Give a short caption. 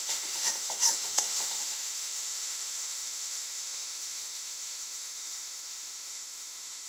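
Ground onion, garlic, ginger and chilli paste sizzling in hot oil in a pan while a metal spatula stirs it and scrapes the pan.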